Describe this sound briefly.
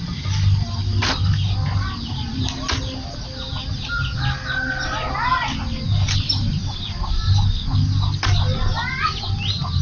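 A long-handled digging tool chopping into packed earth.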